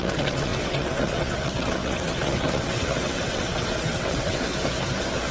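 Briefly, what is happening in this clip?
A pot of vegetables frying in tomato pasta sauce, with no water added yet, sizzling and bubbling steadily with faint scattered pops.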